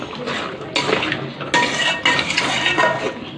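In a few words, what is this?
stirring spoon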